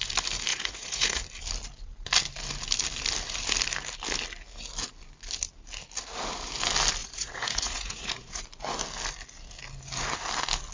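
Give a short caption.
Dry soap chips and flakes crunching and crumbling as hands squeeze, rub and crush them in a pile, a dense crackle of many small crunches.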